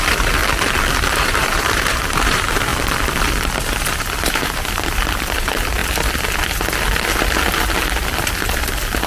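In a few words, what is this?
rain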